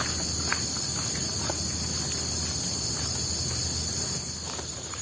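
Steady high-pitched chorus of crickets and other forest insects, over a low steady background noise, with a few faint scattered clicks.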